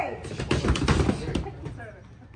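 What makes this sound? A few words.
boxing punches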